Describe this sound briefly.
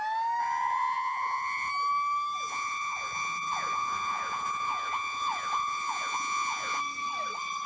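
Fire truck's Federal Q mechanical siren finishing its wind-up into a steady high wail.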